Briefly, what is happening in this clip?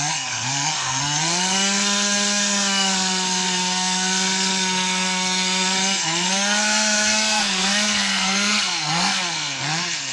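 Two-stroke chainsaw running at high revs, its pitch repeatedly sagging and recovering as it bogs under load in a cut.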